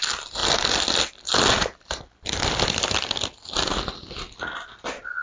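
Clear plastic plant sleeve crinkling and rustling in irregular bursts as it is handled and pulled off a potted begonia, dying away near the end, with a brief squeak just before it stops.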